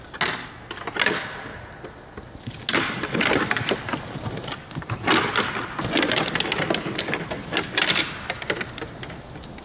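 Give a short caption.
Two bull elk sparring with their antlers locked: antler clacking and rattling against antler, in clusters of sharp clicks with quieter spells between.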